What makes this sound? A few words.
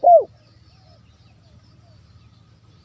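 dove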